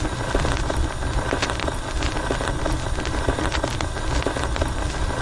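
Old-film style surface noise: irregular sharp pops and clicks over a steady hiss and low rumble.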